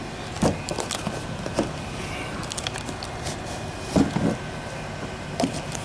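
Black plastic trays of a stacked worm composting bin knocking and scraping as they are lifted apart by hand, with a handful of separate knocks.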